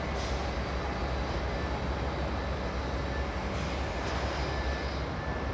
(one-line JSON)
{"title": "Binckhorst Harbour, Saturnusstraat", "date": "2011-11-24 15:00:00", "description": "Metal thrown into truck. harbour ambience.", "latitude": "52.07", "longitude": "4.35", "altitude": "2", "timezone": "Europe/Amsterdam"}